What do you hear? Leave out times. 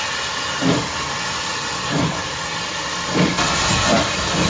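Small saddle-tank steam locomotive hissing steam.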